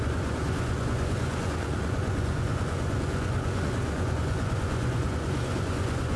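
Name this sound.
ferry engine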